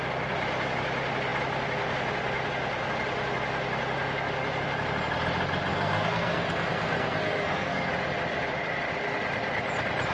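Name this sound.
truck engine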